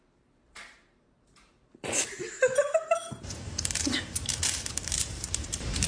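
Kitten eating dry kibble from a bowl: loud, rapid crunching and rattling of the pellets with a low rumbling undertone, beginning about two seconds in after a short rising and falling pitched sound. The first two seconds hold only faint, soft clicks.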